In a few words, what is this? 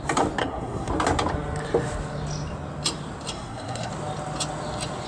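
engine handling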